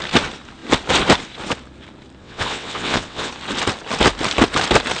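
A large carp thrashing inside a fabric weigh sling: an irregular run of sharp slaps and thumps against the material, in flurries of several a second with short pauses between. The fish is kicking and agitated, "not happy".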